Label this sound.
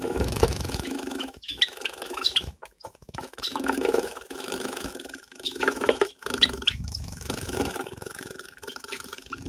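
bird bathing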